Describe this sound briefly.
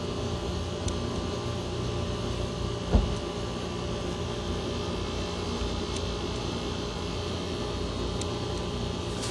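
A steady low hum under a faint hiss.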